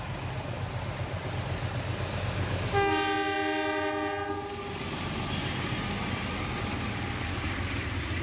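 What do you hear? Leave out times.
A pair of NSW 44 class Alco diesel-electric locomotives hauling a heritage passenger train approach and pass.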